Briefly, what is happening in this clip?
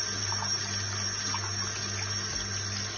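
Kitchen tap running into a stainless steel pot as it is rinsed out in the sink, steady water noise with a few light knocks of the pot.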